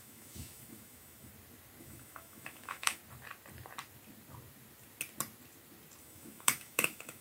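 Cat eating dry kibble from a plastic bowl: faint, irregular crunches and clicks, with a few louder ones in the middle and about two thirds of the way through.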